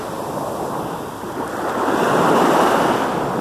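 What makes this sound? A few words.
sea waves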